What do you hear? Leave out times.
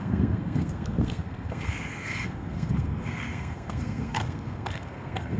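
Steady background hiss and hum.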